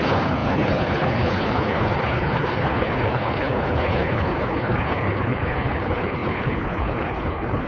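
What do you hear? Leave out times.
Airbus A340's four turbofan engines at take-off thrust during the take-off roll, a loud steady jet rumble and hiss with faint whining tones.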